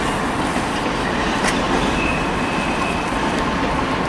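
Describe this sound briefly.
Diesel-hauled freight train running through the station, a steady low rumble.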